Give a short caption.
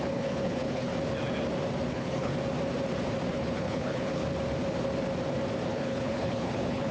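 Fireboat's engines running steadily under way: an even, unbroken drone with a constant humming tone on top.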